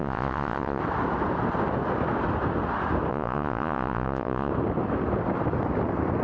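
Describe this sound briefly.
Loud, steady wind noise buffeting the microphone of a camera on a moving bicycle, mixed with road noise.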